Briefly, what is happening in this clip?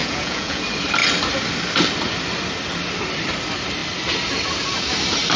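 Railway passenger coaches rolling past close by: a steady rumble of wheels on rail.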